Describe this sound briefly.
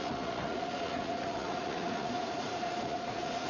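E2 series Shinkansen train pulling out of the station, its cars rolling past close by with a steady rolling noise from wheels and running gear. A steady high tone runs under it throughout.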